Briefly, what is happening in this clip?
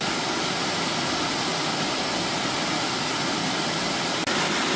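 Mountain-stream water rushing over boulders and a small waterfall, a loud steady rush.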